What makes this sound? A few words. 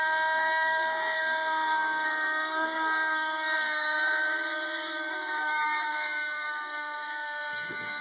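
model helicopter engine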